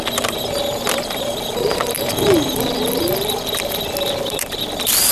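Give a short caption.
Clicks and knocks as an abrasive disc is handled and fitted onto an angle grinder.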